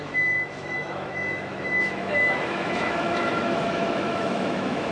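The automatic door of a Vande Bharat Express coach sounding its high beeping warning tone as it releases at a station stop. The tone stops about two and a half seconds in, and a broader rush of noise follows as the door slides open.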